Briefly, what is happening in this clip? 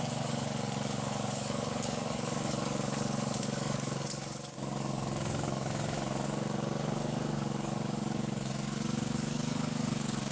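Small engine running steadily at a constant speed, the power unit for the hydraulic crane on a horse-drawn forest wagon.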